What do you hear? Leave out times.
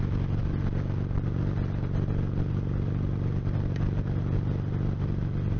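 Wind noise inside a motorcycle helmet at about 50, picked up by a microphone in the helmet's cheek pad under a foam sock and fake fur, over the motorcycle's engine running steadily.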